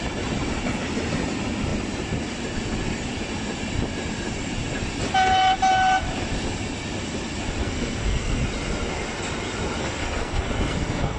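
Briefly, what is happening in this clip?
Electric freight trains passing through a station.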